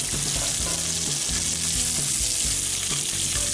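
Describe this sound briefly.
Corn kernels and bacon sizzling and popping in a hot cast-iron Dutch oven, with crackles and scrapes as they are stirred: the corn is browning in the bacon fat.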